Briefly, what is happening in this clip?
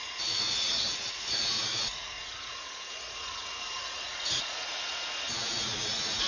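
Vermeer S800TX mini skid steer's engine running steadily, with knocks and clanks of steel angle bars shifting against its forks.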